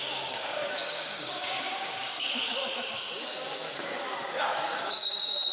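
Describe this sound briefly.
Futsal game sounds in a reverberant hall: the ball being kicked and bouncing on the court, with players shouting and short high squeaks.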